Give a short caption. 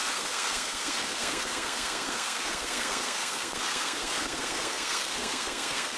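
Wind blowing across the microphone over a steady wash of lake water, aboard a moving boat.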